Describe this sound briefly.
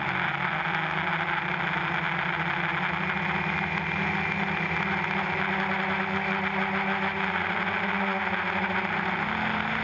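Quadcopter's electric motors and propellers buzzing, recorded on board the craft, over a steady rushing noise. The motor pitch wavers up and down a few times as the throttle changes.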